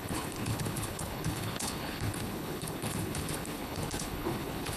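Computer keyboard typing: light, irregular key clicks as a short line of text is typed.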